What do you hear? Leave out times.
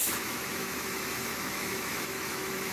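Sandblaster nozzle hissing steadily as grit is blasted onto a rusted excavator hydraulic cylinder rod, stripping the rust so the rod can be repainted. The hiss shifts in tone a few times as the blast moves.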